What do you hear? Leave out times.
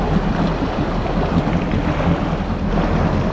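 Yamaha GP1800R SVHO personal watercraft's supercharged engine running steadily at low, no-wake speed, a constant low hum with water wash and wind noise over it.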